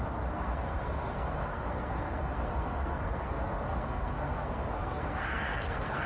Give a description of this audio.
territory of Lithuania cinema studio. decoration castle was built for some movie. now it's like some half abandoned territory, warehouse.